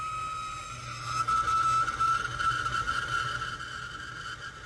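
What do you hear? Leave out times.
A steady mechanical whine from a running motor or engine.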